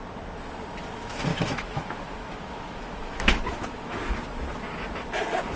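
Scattered handling noises: a few brief clicks, scrapes and rustles as a screwdriver set is fetched and opened, with a sharp click about halfway through.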